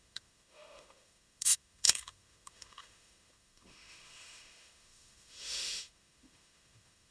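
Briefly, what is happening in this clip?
Close-miked eating sounds: scattered sharp clicks and knocks.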